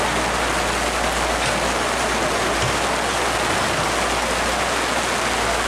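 Heavy rain falling steadily, a dense, even hiss.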